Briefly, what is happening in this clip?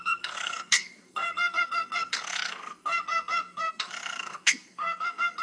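Cockatiel making dubstep-style noises: runs of rapid, stuttering pitched pulses like a wobble bass, broken by breathy hissing bursts and sharp clicks.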